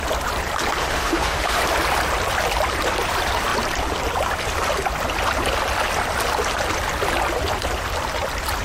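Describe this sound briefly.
Calm sea water lapping and gurgling among shoreline rocks: a steady wash of small waves dotted with little splashes and drips.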